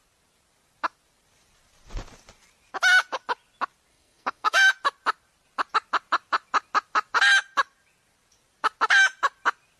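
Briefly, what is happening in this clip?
A hen clucking.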